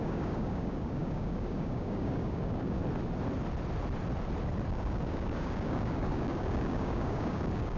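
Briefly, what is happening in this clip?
Motorbike riding at speed, heard mostly as loud, steady wind rush buffeting the rider-mounted camera's microphone, with engine and road noise under it.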